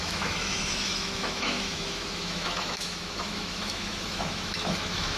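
Hitachi excavator's diesel engine running steadily as it swings a loaded bucket over a dump truck, with a few short sharp clicks.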